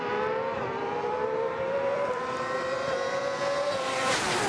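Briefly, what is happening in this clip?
A motorcycle accelerating hard toward the listener, its engine pitch climbing through the gears with a couple of shifts.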